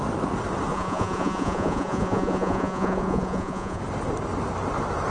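Steady road-traffic noise with a vehicle engine running low and even. The sound drops abruptly near the end.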